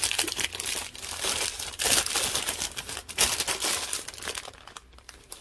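Clear plastic bag of dishwasher hoses crinkling as it is handled and turned over, in irregular crackles with louder bursts about one and a half seconds in and again about three seconds in.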